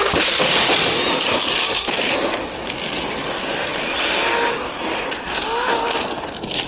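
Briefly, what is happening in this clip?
Traxxas Maxx V2 RC monster truck, its brushless motor driven by a 6S VXL ESC on a 4S battery, running on dirt and gravel: motor and gear whine rising and falling in pitch as it speeds up and slows, over tyre and gravel noise, with a few sharp knocks.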